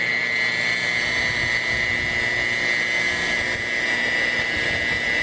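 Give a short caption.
Handheld rotary polisher running steadily with a high motor whine, its pad working polish into a car's painted bonnet under firm two-handed pressure.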